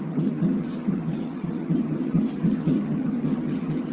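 Marker pen writing on a whiteboard: a quiet run of short strokes, about three or four a second, with faint scratches as the tip moves.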